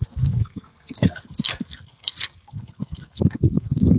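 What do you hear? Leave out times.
Water sloshing and splashing against a small fishing boat at sea.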